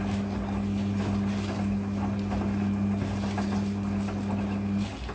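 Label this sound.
washing machine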